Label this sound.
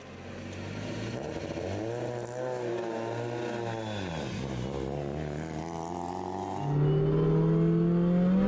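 car engine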